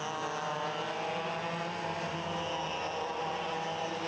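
IAME X30 125cc two-stroke kart engines running at high revs on track, their pitch drifting slightly up and down.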